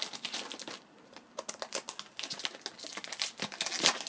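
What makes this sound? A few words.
card pack wrapper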